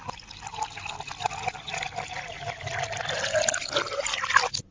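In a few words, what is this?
water stream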